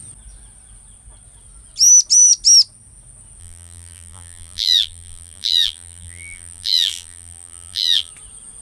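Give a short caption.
A bar-winged prinia (ciblek) calling from a cage.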